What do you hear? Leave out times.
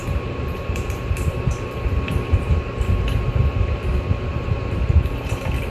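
Arctic Air personal air cooler's small fan running steadily, with a faint held motor whine over a low airy rush.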